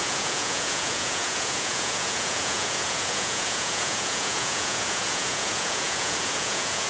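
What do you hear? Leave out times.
Waterfall's falling water, a loud, steady rush that does not change.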